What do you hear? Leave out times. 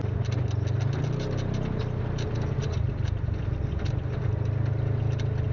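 Polaris RZR side-by-side's engine running as it drives over sandy dirt trails, its note rising and falling with the throttle.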